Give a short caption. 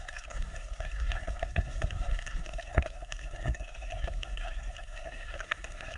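Underwater sound heard through a camera's waterproof housing on a dive: a steady low rumble and water noise, with louder rushing bursts.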